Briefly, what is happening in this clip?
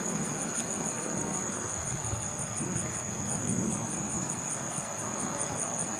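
A chorus of night insects throughout.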